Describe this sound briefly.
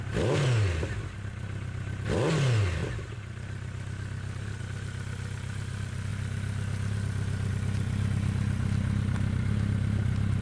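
Honda CB1300 Super Bol d'Or's inline-four engine idling steadily through its stock exhaust.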